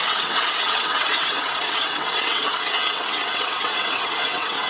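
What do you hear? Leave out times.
Hand-cranked ice auger boring into lake ice, a steady scraping and grinding of the spiral blades cutting ice chips as the handle is turned.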